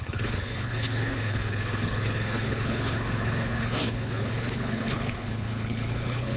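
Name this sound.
motorcycle engine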